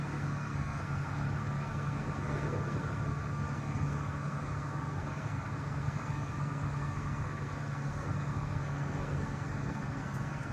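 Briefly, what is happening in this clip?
A vehicle's engine running steadily with road noise, heard from inside the cabin while driving.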